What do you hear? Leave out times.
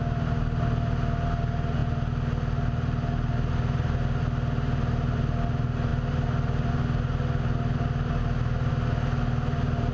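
Small aircraft's engine running steadily in flight: an unbroken drone with a stack of low, even tones and a higher steady tone, over a rush of air.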